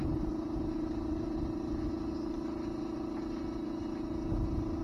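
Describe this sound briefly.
A motor running steadily at one unchanging pitch over a low rumble.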